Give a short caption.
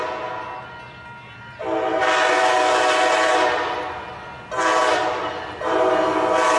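Horn of a Siemens SC-44 Charger locomotive leading an approaching Amtrak Pacific Surfliner, sounding a series of blasts for the grade crossings: mostly long blasts with two short ones, each louder than the last as it nears.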